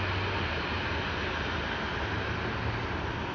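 Boeing 737 airliner's twin jet engines running at taxi power as it rolls by: a steady rushing noise with a low hum underneath.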